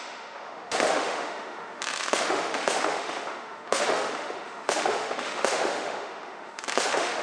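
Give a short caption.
Aerial fireworks going off one after another: sharp bangs, each trailing off into crackling.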